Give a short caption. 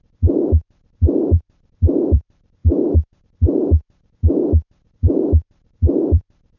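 Heart sounds with the systolic murmur of significant mitral regurgitation, from a patient with mitral valve prolapse.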